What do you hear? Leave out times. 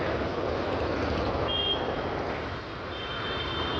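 Busy street traffic heard from a moving scooter: steady engine and road noise from the scooter and the motorbikes around it.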